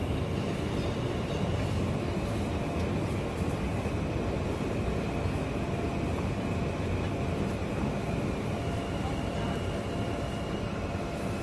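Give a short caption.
R160 subway car running, heard from inside the car: a steady rumble of the wheels on the rails, with a faint high whine that comes and goes.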